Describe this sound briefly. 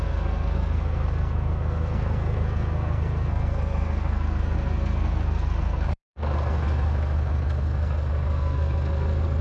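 John Deere tractor's diesel engine running steadily under way, heard from inside the cab.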